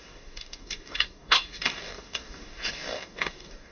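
Wrench and socket on the N55's bedplate bolts, with about ten sharp, irregularly spaced metallic clicks as the bolts are run down to the 20 N·m initial torque.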